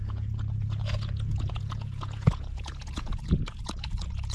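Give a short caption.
A dog lapping water from a hole broken in a frozen pond: a string of small wet clicks and splashes.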